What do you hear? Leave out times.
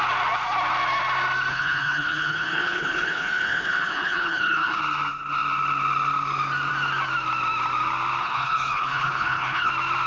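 Chrysler Newport's V8 revving hard through a long burnout, the rear tyres squealing steadily.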